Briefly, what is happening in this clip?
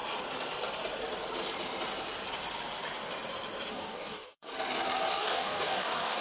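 Small electric motor of a model train running on the layout, a steady whirring.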